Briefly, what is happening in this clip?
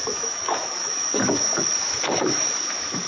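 Small waves lapping against the hull of a small boat at anchor.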